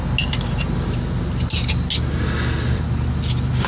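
A handful of light metal clicks and taps as a pick works at the seals inside a steel hydraulic cylinder gland, over a steady low hum.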